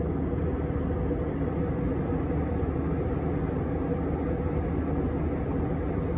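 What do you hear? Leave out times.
Steady cabin drone of an Airbus A321 in cruise flight, heard from a window seat: engine and airflow noise, a low even rumble that holds constant throughout.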